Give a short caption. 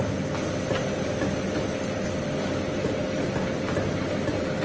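Fish weighing and sorting conveyor (DHWS600×200-6, six grades) running: a steady machine hum with frequent irregular clacks and knocks as fish go down the line and the diverter arms swing.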